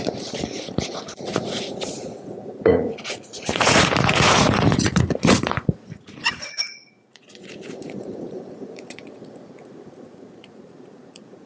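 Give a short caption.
A disposable piping bag crinkling and rustling as it is handled and filled with soft batter.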